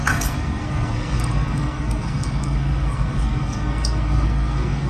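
A steady low hum with a sharp small click shortly after the start and a few faint ticks later.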